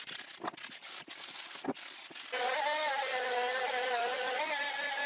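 Sanding block rubbed by hand over a wooden chair part in short, uneven scrapes. About two seconds in, a random orbital sander comes in abruptly on the wood and runs steadily with a high whine, the loudest sound.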